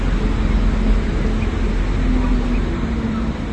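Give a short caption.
A steady low rumble, with a faint low hum that swells and fades a few times.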